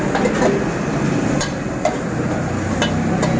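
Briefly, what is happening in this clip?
Steel ladle clanking against a wok as fried rice is stirred and tossed, a series of irregular metal strikes over the steady rush of a high gas burner.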